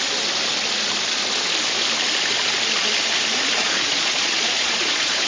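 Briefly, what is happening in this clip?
Running water, a steady even rush.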